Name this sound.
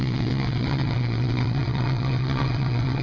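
truck exhaust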